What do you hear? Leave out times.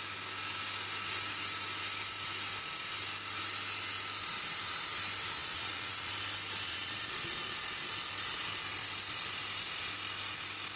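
Soosan STD14E top-hammer drill rig drilling rock: its TD45 hydraulic drifter hammers and rotates the drill steel continuously over the rig's steady engine.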